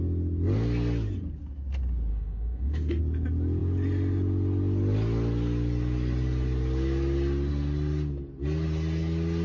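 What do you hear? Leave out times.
Old minivan's engine heard from inside the cabin while driving, a steady low rumble with the engine note climbing and dropping several times as it accelerates and shifts gears.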